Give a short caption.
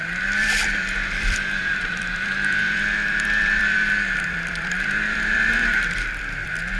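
Snowmobile engine under load in deep snow, its pitch rising and falling again and again as the throttle is worked, over a steady high whine.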